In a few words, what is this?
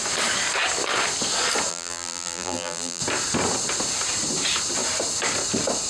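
wooden boards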